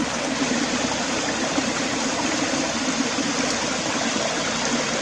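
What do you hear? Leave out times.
Shallow rocky stream running over stones: a steady rush and trickle of flowing water.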